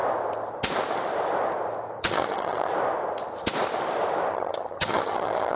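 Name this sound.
pistol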